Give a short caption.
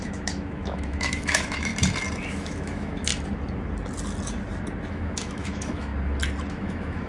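Crisp breadcrumb-fried chicken coating crackling as it is broken apart by hand, in scattered small clicks.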